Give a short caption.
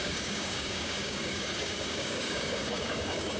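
Freight train of tank cars rolling past close by: a steady rumble and clatter of steel wheels on the rail, with a continuous high wheel squeal over it.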